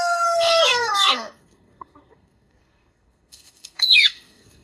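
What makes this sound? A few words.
rooster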